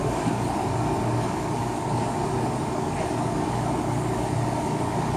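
Steady fan hum of commercial kitchen ventilation and refrigeration equipment, with a couple of faint clicks.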